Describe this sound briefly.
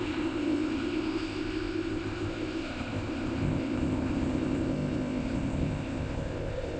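Brushless motors and triblade propellers of a modded MJX Bugs 3 quadcopter in flight, a steady multi-tone hum whose pitch drifts with throttle.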